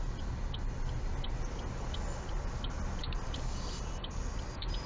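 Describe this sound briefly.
Steady engine and road hum heard inside a car.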